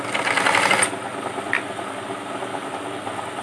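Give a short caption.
Sewing machine stitching a seam through cotton fabric, running steadily with two louder, faster runs.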